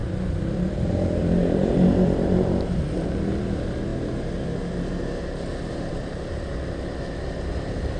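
Motor scooter engine and road noise from the rider's seat, swelling as the scooter accelerates about a second or two in, then running steadily at a lower level.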